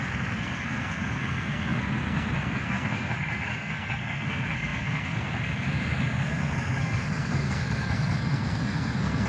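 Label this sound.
freight train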